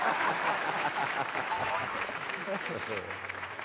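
Studio audience applauding, loudest at the start and gradually dying down, with voices mixed in.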